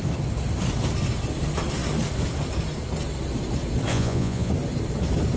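Narrow-gauge steam locomotive rolling slowly: a steady low rumble with a thin high hiss and a few sharp clicks of the wheels.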